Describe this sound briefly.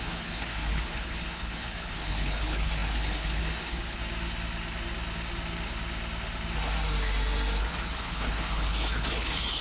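Caterpillar tracked excavator's diesel engine running steadily and revving up and down as the arm works under load.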